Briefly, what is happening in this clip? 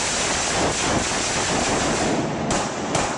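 Several AR-15 carbines firing rapidly and at once, shots overlapping into a continuous din.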